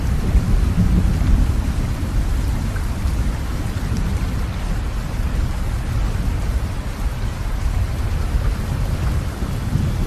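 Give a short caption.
Steady rain with thunder rumbling low underneath in several swells.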